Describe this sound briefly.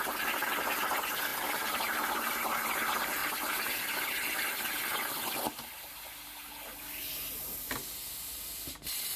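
CNC plasma cutter cutting metal plate: a loud, steady rushing hiss of the arc and air.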